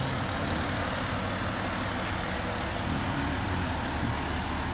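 Fire engine's diesel engine running steadily as the truck pulls slowly away.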